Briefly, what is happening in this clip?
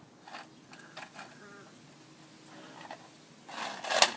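Border collie puppy growling in short bursts as it plays with a piece of plastic on a wooden deck.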